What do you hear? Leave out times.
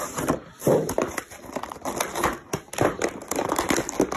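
Action-figure packaging being handled.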